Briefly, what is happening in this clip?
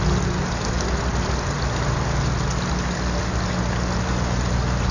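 Small garden-pond waterfall splashing steadily into the pond, with a low hum underneath.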